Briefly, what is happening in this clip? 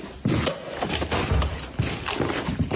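Irregular knocks, clicks and scuffs of people walking and moving about on a hard floor.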